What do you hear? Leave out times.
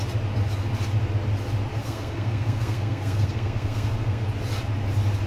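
A steady low hum, over which a hand mixes a dry wheat-flour, semolina and ghee mixture in a steel bowl with soft, scattered rustles.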